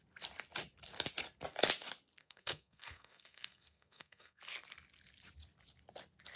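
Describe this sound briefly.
Clear jelly slime with sequins being stretched, pressed and squeezed by hand, giving irregular sticky crackles and clicks that come in dense clusters.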